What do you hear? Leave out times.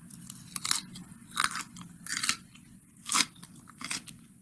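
Cucumber being bitten and chewed.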